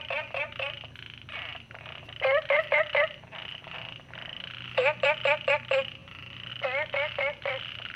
Green House Hostel, Puli Township - Frogs chirping
Frogs chirping
Zoom H2n MS+XY
9 June 2015, ~22:00